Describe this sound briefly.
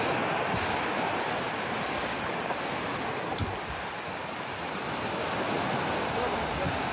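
Steady wash of surf breaking on a sandy shore.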